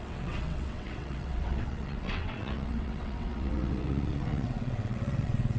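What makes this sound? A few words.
excavator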